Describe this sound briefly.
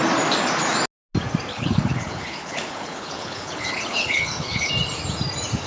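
Several songbirds singing in spring woodland, many short chirps and whistles overlapping, over a low rumble.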